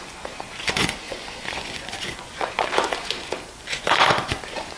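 Hook knife cutting shavings from the inside of a green-wood spoon bowl: a series of short, scraping slicing strokes, the loudest about four seconds in.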